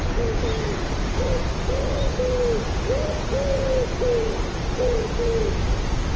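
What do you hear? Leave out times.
A young bird calling repeatedly from out of sight.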